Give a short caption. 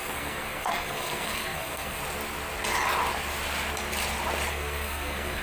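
Bananas deep-frying with brown sugar in oil in an aluminium wok, sizzling steadily while the sugar caramelises into a coating.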